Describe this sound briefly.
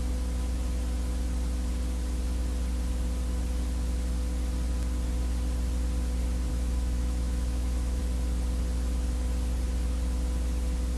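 Steady electrical buzz: mains hum with a strong low drone and higher overtones over constant hiss, the noise of a silent 8mm home-movie transfer rather than any sound of the scene.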